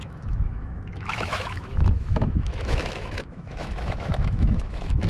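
Water sloshing and splashing around a fishing kayak: a run of splashy swishes roughly a second apart, over a low rumble.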